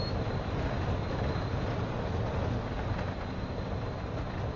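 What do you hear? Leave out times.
Walt Disney World monorail running along its concrete beamway, heard from inside the front cabin: a loud, steady rumble of motors and rubber tyres with a faint thin high tone over it.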